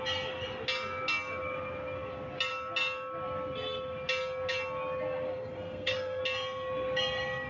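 Metal temple bell struck again and again, often two strikes close together, each strike ringing briefly, over a steady hum.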